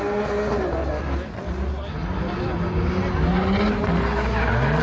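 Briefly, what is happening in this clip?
Two turbocharged BMW S54B32 straight-six drift cars revving up and down again and again while sliding, their engine pitch rising and falling, with the tyres squealing in bursts.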